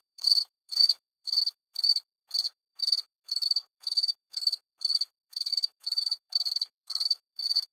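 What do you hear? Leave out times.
Crickets chirping in a steady rhythm.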